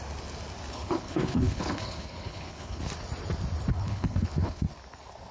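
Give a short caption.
Thick porterhouse steak sizzling over hot charcoal on a mini grill.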